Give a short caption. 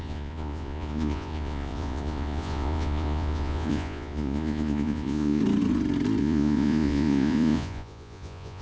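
Dirt bike engine heard close up from the bike, revving up and down under constantly changing throttle as it is ridden along a trail.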